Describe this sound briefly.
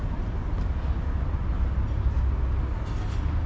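Steady city street ambience: a continuous low rumble with an even hiss over it.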